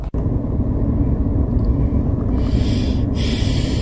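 Steady low hum of a car's cabin, broken by a brief dropout just after the start, with a soft breath about two and a half seconds in.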